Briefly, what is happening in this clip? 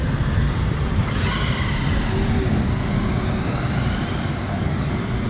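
Road noise inside a moving car.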